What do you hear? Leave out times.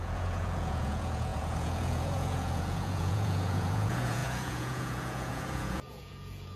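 A motor vehicle engine running steadily, with noise on top.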